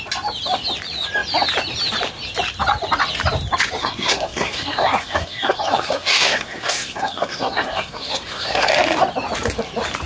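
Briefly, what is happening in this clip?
Chickens clucking.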